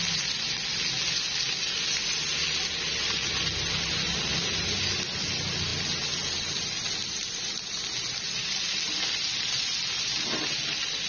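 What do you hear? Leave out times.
Marinated chicken pieces and a whole fish sizzling steadily in an oiled grill pan, a continuous high frying hiss.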